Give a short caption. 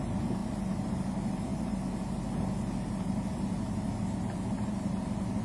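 Car engine idling steadily while the car waits stationary, heard from inside the cabin.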